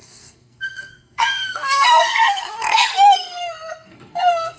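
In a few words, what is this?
dog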